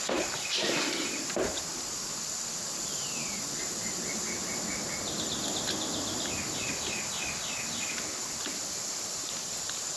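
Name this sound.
hand tools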